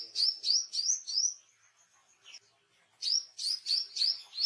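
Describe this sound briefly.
Male brown-throated sunbird singing.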